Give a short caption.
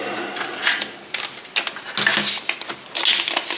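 Hands handling a Kinder Surprise egg's yellow plastic toy capsule and paper wrappers: a scattered series of small plastic clicks and taps mixed with paper rustling.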